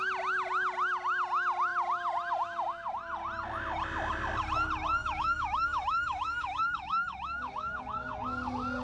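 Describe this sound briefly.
Several police and fire-truck sirens sound at once: fast yelps and slow rising-and-falling wails overlap, over a long tone that slowly falls in pitch.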